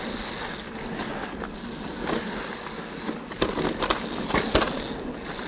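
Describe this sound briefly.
Cube Stereo Hybrid 140 TM electric mountain bike riding fast down a dirt trail: tyres rolling on loose dirt, wind rushing on the microphone, and frequent knocks and rattles from the bike over bumps and roots.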